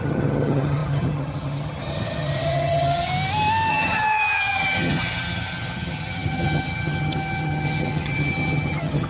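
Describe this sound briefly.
Electric ducted fan of a Freewing F-35 radio-controlled jet whining in flight, its pitch wandering with the throttle.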